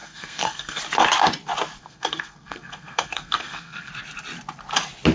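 Scattered rustles, light taps and clicks of cardstock being handled and pressed down on a cutting mat. A plastic glue bottle is picked up and squeezed onto the paper flaps.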